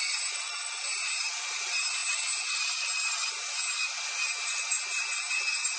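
BS250 bandsaw cutting a strip of oak: a steady hiss of the blade in the wood, which stops abruptly near the end.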